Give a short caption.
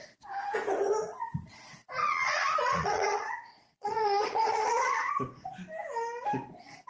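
Hearty, high-pitched laughter in several long bursts with short breaks between them.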